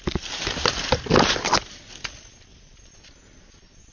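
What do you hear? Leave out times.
Footsteps and rustling in dry leaf litter.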